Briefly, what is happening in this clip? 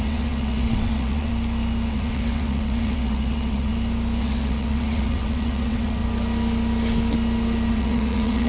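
A truck engine idling steadily with a low hum.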